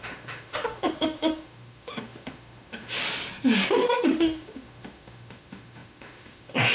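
A woman giggling behind her hand: short runs of high-pitched laughter broken by breathy exhales, with a sharper breathy burst of laughter near the end.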